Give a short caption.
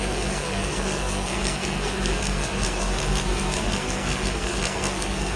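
Handheld permanent-makeup tattoo pen running as it works on an eyebrow: a steady low hum with a light, rapid ticking.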